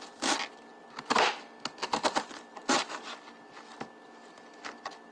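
Kitchen knife cutting an onion on a cutting board: a string of irregular sharp knocks as the blade strikes the board.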